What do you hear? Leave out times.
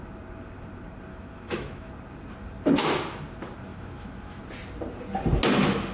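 Plastic-wrapped reel being pushed onto and along a horizontal stainless-steel mandrel: a series of short scrapes and knocks.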